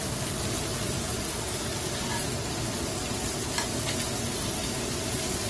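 Head-on shrimp sizzling steadily in oil on a stovetop griddle pan, with a couple of light clicks from metal tongs against the pan about four seconds in as the shrimp are turned.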